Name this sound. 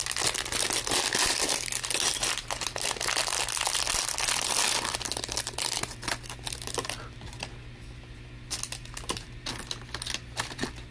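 plastic bag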